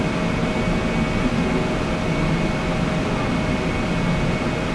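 Steady mechanical drone of a running machine: an even whir with a couple of faint constant tones, unchanging throughout.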